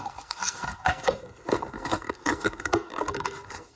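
Clear plastic food containers and lids being handled and stacked: a quick run of clicks, knocks and crackles of thin plastic that stops just before the end.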